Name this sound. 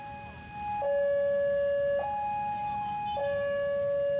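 crossing siren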